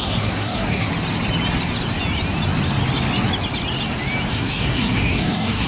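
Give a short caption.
Huge flock of birds on power lines and in flight, a dense din of many overlapping chirps and squeaks.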